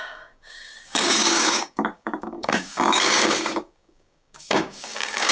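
Shards of broken ceramic clinking and scraping on a wooden floor in three short bursts, the last two each starting with a sharp click.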